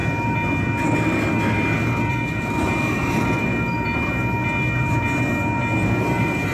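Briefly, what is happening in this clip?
Double-stack intermodal container train of well cars rolling past: a steady rumble and clatter of wheels on the rails. A steady high-pitched tone runs over it without a break.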